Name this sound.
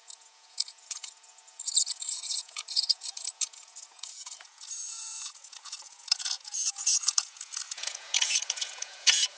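power tools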